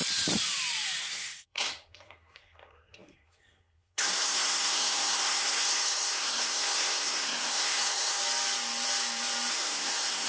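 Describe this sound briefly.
A cordless drill spins a wooden knob against a sanding disc.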